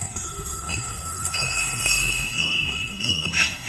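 Wind chimes ringing: several clear, steady tones at different pitches, each starting after the last and ringing on for a second or two so that they overlap.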